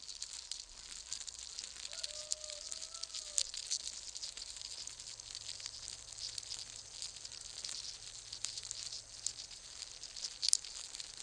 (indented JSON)
{
  "title": "개미 집 Large black ants nest",
  "date": "2020-09-13 10:00:00",
  "description": "개미 집_Large black ants nest\n(No ants nor humans were killed or injured during the making of this recording!)",
  "latitude": "37.94",
  "longitude": "127.66",
  "altitude": "175",
  "timezone": "Asia/Seoul"
}